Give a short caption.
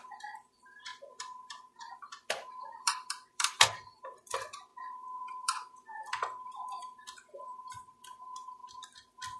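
Small screwdriver clicking and scraping against metal screws and a laptop heatsink as it is fastened onto the motherboard.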